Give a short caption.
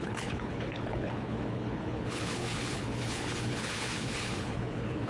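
Plastic grocery bags rustling in several stretches as groceries are handled and unpacked.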